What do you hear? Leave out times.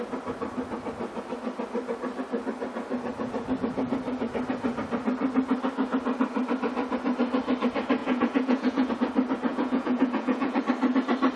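Steam locomotive working.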